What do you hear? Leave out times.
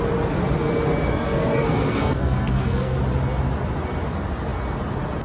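Steady outdoor background noise, strongest in the low end.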